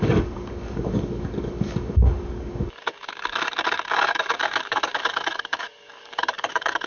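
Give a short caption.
Hand drywall jab saw rasping through drywall in quick back-and-forth strokes, in several bursts, cutting out an opening for a low-voltage box.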